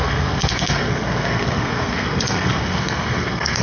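Quick clicks from operating a computer, in small clusters of two to five: about half a second in, halfway through, and near the end.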